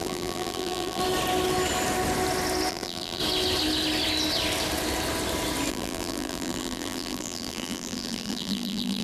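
Ambient nature soundscape: a steady rain-like hiss with birds chirping and trilling now and then, over soft held low tones that step lower and grow louder near the end.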